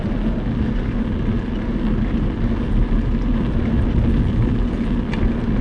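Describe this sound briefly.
Steady rumble of wind on the microphone and bicycle tyres rolling on asphalt, with a steady low hum underneath.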